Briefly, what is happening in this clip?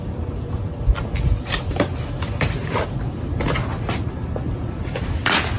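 Packing material being handled and cleared away from an unboxed folding e-bike: a dozen or so sharp snaps and clicks at irregular intervals.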